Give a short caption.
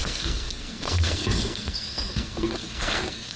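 A plastic rice paddle scraping and turning through a mound of hot steamed purple sticky rice, with a scratchy rustle and many small clicks and taps, to let the excess steam out before storing.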